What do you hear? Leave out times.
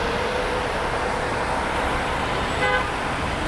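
City street traffic at a busy intersection: the steady noise of buses, trucks and cars running and passing.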